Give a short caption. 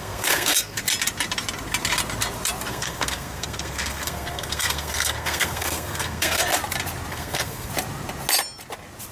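Thin metal plates and wire legs of a mini folding fire stand clinking and scraping as it is taken from a cloth pouch and put together by hand, with irregular sharp clinks throughout.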